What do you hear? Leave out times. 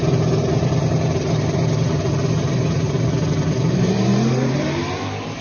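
Boosted drag-racing pickup truck launching hard off the line: the engine revs up in a rising sweep, shifts through its 4L80 automatic and fades as it runs away down the track.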